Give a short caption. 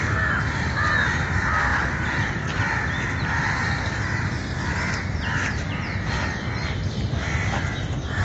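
Crows cawing over and over, many at once, with other birds calling around them.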